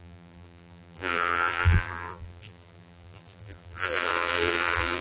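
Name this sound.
cat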